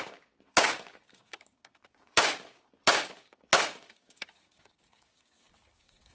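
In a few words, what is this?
gunshot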